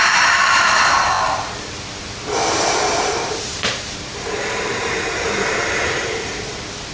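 A woman's slow, audible breathing close to the microphone: long breaths in and out, about four in all. There is a single small click about three and a half seconds in.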